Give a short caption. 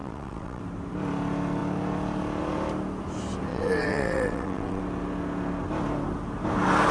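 Jeep Grand Cherokee's 5.7-litre HEMI V8 and tyre noise heard from inside the cabin at freeway speed.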